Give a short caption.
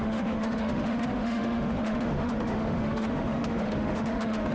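Suzuki DL650 V-Strom's V-twin engine running at fairly steady revs while being ridden off-road.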